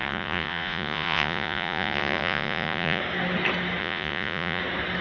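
Steady rumble of road traffic from a nearby highway, with a low hum that rises and falls every half second or so.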